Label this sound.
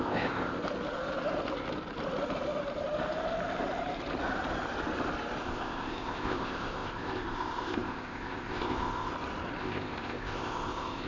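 electric dirt bike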